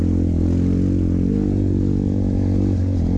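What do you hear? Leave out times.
Trail motorcycle engine running at fairly steady revs, with small rises and falls in pitch.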